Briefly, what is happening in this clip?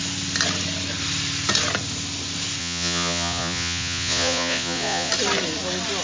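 Chestnuts and garlic being stir-fried in hot oil in a wok: a steady sizzle, with the spatula scraping and knocking against the pan again and again.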